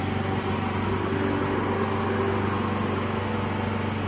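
Petrol lawn mower engine running at a steady speed.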